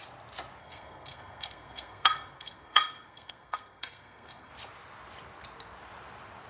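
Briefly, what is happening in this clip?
Wooden pestle pounding sticky-corn som tam in a clay mortar: irregular sharp knocks, several with a short ringing tone from the clay.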